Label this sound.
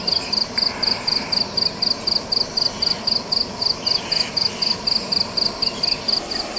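insect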